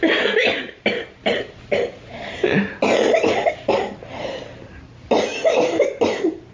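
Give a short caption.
A man laughing hard in short, breathy, cough-like bursts.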